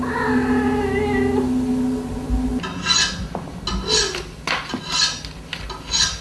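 A cat meows once, for about a second and a half. From about two and a half seconds in, a knife being sharpened on a television soundtrack rasps in repeated short metallic strokes, roughly one a second.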